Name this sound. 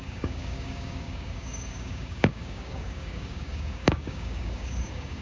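fireworks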